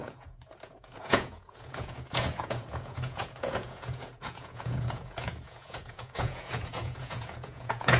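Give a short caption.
Hands handling a plastic toy food set and its clear plastic packaging: irregular taps, clicks and knocks of hard plastic.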